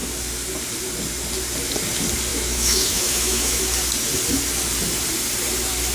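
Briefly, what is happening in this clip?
Pork belly sizzling as it grills.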